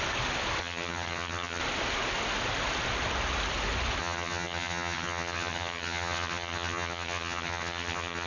soundmap: mettmann/ nrw
kleine fussgängerbrücke über den lebhaften mühlenbach bevor er in den mühlenteich mündet - stereofield recording märz 07, mittags
project: social ambiences/ - in & outdoor nearfield recordings